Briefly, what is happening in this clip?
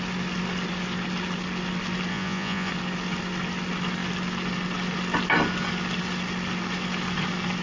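Chicken spaghetti in broth sizzling steadily in a pot over a low hum.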